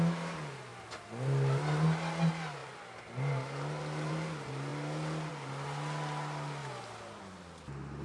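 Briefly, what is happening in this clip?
Off-road engines revving up and down in repeated hard surges as a Lada Niva drives through deep mud. After a cut comes a steadier engine drone over a deep rumble, as the UAZ Bukhanka van drives.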